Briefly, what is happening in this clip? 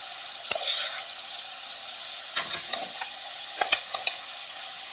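Pork tenderloin medallions sizzling in butter and oil in a frying pan, with a metal spoon clicking and scraping against the pan as the fat is spooned over them.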